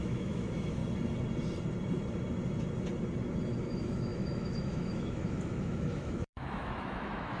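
Gyeongui–Jungang Line electric subway train running, heard from inside the car: a steady low rumble of wheels on the track. About six seconds in, the sound drops out for an instant and returns as a brighter, hissier rumble.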